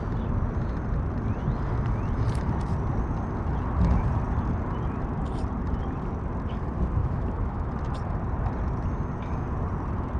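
Steady low rush of wind and road noise from a moving bicycle ride, with a few faint clicks.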